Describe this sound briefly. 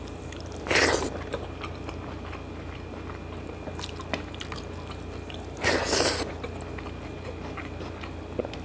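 A man eating rice and curry with his hands: quiet chewing and mouth clicks.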